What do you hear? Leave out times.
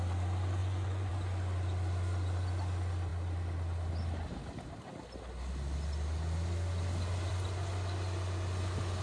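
Diesel engine of a Komatsu crawler bulldozer running steadily under load with a deep, low hum while it pushes soil.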